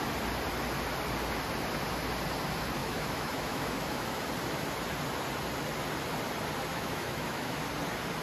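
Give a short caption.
Rushing water of a small waterfall and creek rapids pouring over rock ledges, a steady even rush.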